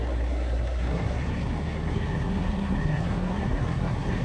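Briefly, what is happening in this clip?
Detroit Diesel Series 60 12.7-litre diesel in a dump truck running steadily, driving the hoist as the dump bed is raised.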